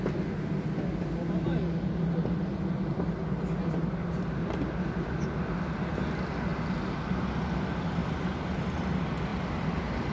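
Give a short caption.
Steady drone of city traffic from the streets below, with a low, even hum.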